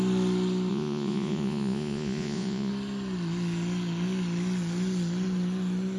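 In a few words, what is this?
diesel truck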